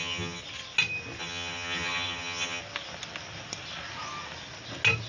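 Light clicks and knocks around a metal cooking pot over a wood fire. One sharp metallic clink about half a second in rings briefly, and another knock comes near the end.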